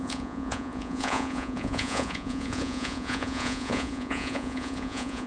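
Hands pressing and smoothing tape and foam insulation board around a window air conditioner: scattered light taps and rustles, with one sharper tap about a second in, over a steady low hum.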